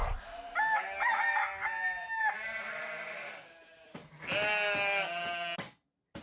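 A rooster crowing twice, each crow a drawn-out call of a second or two, after a short loud burst of noise at the very start.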